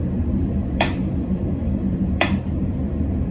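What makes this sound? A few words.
metronome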